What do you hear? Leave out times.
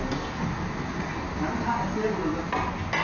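Four-ball carom billiards shot.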